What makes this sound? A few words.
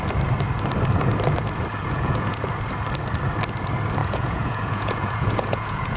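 footsteps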